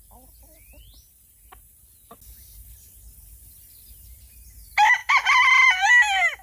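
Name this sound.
rooster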